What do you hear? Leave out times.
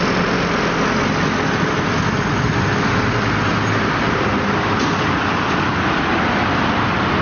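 Diesel engines of heavy trucks and articulated container lorries running as they drive past and pull round a roundabout, over steady road traffic noise.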